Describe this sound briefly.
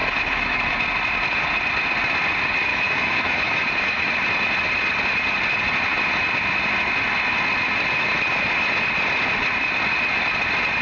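Junior champ kart's engine running hard at a steady, high pitch as the kart laps, heard close up from the kart itself.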